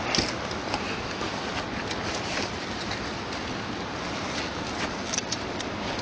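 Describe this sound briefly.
Tent fabric rustling and crinkling.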